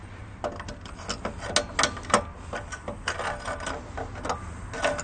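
Irregular metallic clicks and clinks of steel parts being handled and adjusted on a homemade bandsaw sawmill's blade guide assembly, the loudest few coming around two seconds in.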